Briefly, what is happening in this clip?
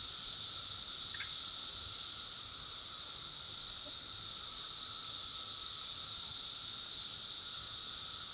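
Steady high-pitched chorus of insects.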